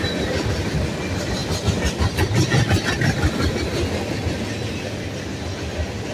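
Freight cars of a passing train rolling by, steel wheels rumbling on the rails, with a run of sharp clacks about one and a half to two and a half seconds in.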